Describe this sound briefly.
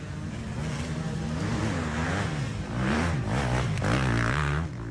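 Dirt bike engines revving hard on a steep hill climb, the pitch surging up and down.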